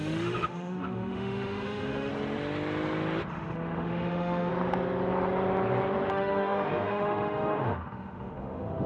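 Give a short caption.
Two modified cars, a BMW E46 and a VW Golf, launching side by side at full throttle and accelerating away. The engine pitch wavers at the launch.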